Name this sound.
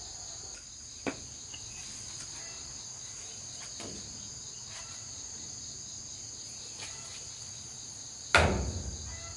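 hammer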